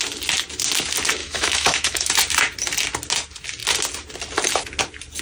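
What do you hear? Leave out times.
Red-dyed magnesium carbonate gym chalk blocks being crushed and crumbled: a dense run of crunches and powdery crackles with a few brief pauses.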